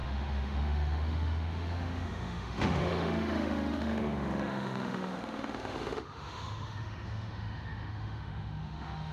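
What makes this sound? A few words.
truck horn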